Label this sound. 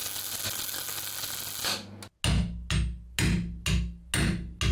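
metal file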